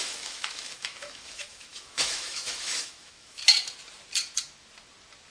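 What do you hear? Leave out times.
Handling noise from PEX repiping work: plastic tubing knocking and scraping against wooden studs and drywall, and hand tools picked up and set down, in irregular clicks, knocks and rustling scrapes.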